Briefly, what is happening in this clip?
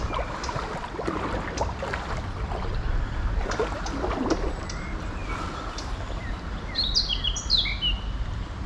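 A small bird calling.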